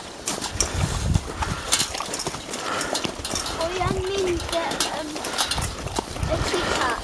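Sled huskies drinking from metal bowls: an irregular patter of lapping and small clicks against the bowls.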